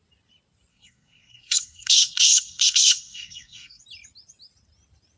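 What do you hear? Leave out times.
Black francolin (black partridge) calling.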